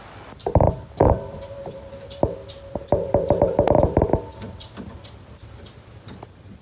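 Cuban grassquits (Cuba finches) giving short, high, thin call notes over and over, about once a second. From about half a second in to about four and a half seconds in there is a louder run of lower clicks and knocks.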